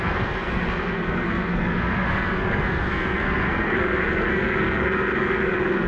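A four-wheel-drive vehicle driving along a dirt track: its engine drones steadily under an even rush of road noise.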